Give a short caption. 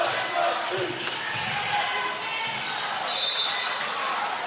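A basketball is dribbled on a hardwood court over crowd chatter in an arena.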